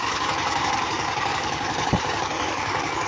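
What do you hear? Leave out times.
Two-wheel power tiller's 20-horsepower engine running steadily while tilling soil.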